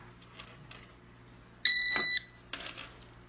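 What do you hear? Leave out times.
Electric lock's RFID card reader beeping as key fobs and an ID card are held to it to enrol them.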